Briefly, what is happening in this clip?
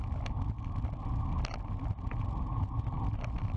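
Wind buffeting the microphone of a bicycle-mounted camera at race speed, a steady loud rumble mixed with the hum of road-bike tyres on asphalt, with a few brief sharp clicks.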